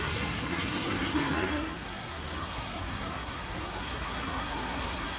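Steady outdoor background rumble, like distant road traffic, with no distinct events. It eases slightly about one and a half seconds in, where a faint high-pitched whine comes in.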